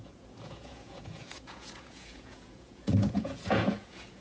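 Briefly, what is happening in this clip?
Oracle cards and their deck box being handled on a table: light rustling and small knocks.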